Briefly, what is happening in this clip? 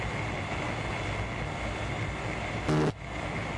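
Wind rush and the Yamaha Fazer 25's single-cylinder engine running steadily at highway speed, heard from on the motorcycle. Four brief dips in the level break the steady noise.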